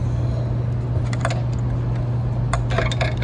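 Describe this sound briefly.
Small sharp clicks and rattles of hands handling wires and fitting insulated crimp connectors.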